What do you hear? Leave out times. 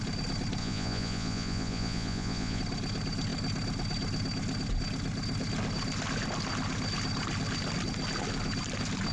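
Boat outboard motor running steadily at low trolling speed, with a thin high whine.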